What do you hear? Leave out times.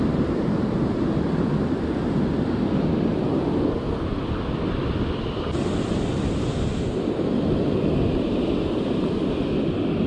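Ocean surf breaking on a sandy beach, heard as a steady rushing noise with wind buffeting the microphone.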